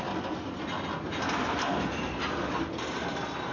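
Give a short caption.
CN freight train's covered hopper cars rolling slowly past, wheels running over the rails with squealing and screeching that comes and goes in long stretches.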